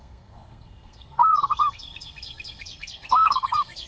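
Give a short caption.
Zebra dove calling.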